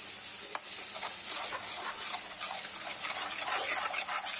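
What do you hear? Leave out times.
Thick tomato-onion masala sizzling and bubbling in a deep kadai, with short clicks and scrapes of a metal spatula stirring it.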